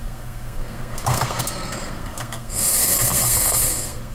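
A few scattered keystrokes on a computer keyboard as a file path is typed, with a soft high hiss lasting about a second near the end.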